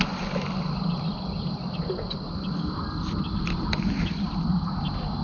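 A steady high-pitched insect chorus rings from the pond bank, over a faint low hum, with a few soft clicks.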